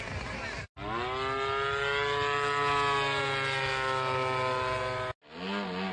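Radio-controlled model airplane's engine running at a steady high pitch. The sound breaks off for an instant about half a second in and again near the end. After the second break its pitch wavers up and down as the plane manoeuvres.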